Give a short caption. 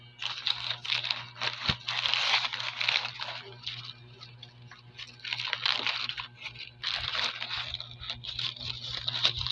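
Paper wrapper of a turon (banana spring roll) being crinkled and torn open in repeated rustling bursts, over a steady low hum.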